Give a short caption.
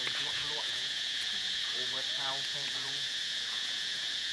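A steady, shrill chorus of insects.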